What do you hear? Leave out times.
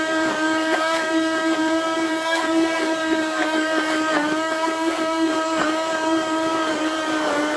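Electric hand-held stick blender running steadily in a plastic jug of thick insect mush, a high motor whine whose pitch dips briefly now and then as the blade works through the mixture.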